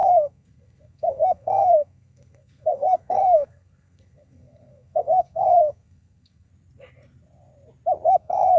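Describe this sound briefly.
Spotted dove cooing.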